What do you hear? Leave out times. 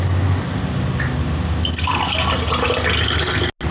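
Bael fruit sharbat poured from a bowl into drinking glasses, the thick juice splashing into each glass in three separate pours.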